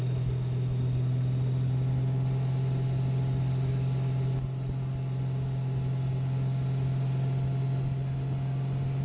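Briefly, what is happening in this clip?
Honda Gold Wing's flat-six engine running steadily at a cruise, mixed with wind and road noise, heard from the rider's seat.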